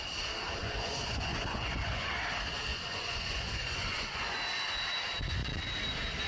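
F-16 fighter jet's turbofan engine on landing approach: a steady jet whine with a high tone that starts to rise about two-thirds of the way through, over a gusty low rumble.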